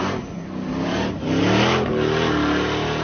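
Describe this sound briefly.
A stripped tube-chassis burnout truck's engine is revved up and down again and again, its pitch sweeping, while the tyres spin.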